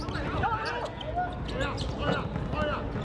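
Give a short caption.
Basketball bouncing on an outdoor hard court amid live game sound, with players and onlookers calling and shouting throughout.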